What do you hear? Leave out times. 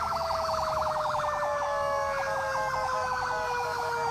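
Several emergency vehicle sirens sound at once from a passing line of fire trucks and emergency vehicles: slow rising and falling wails overlap with fast yelps.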